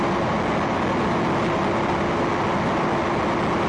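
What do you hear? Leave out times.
Audi R8 V10 Plus's 5.2-litre V10 running flat-out at high revs in seventh gear near its top speed, heard from inside the cabin. The loud engine note holds an almost steady pitch throughout.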